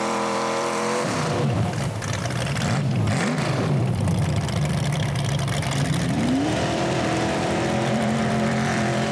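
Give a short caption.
Chevrolet and Ford mud-bog trucks' engines at high revs as they plough through a mud pit one after another, the pitch rising and falling as the throttle is worked, over the rushing hiss of thrown mud and water.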